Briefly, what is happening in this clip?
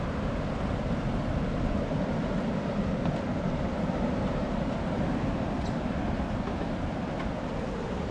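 Steady rushing noise, heaviest in the low end, from wind buffeting the camera microphone, with a few light knocks of footsteps on a wooden boardwalk.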